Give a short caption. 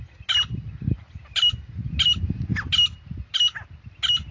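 Grey francolin, the female's call.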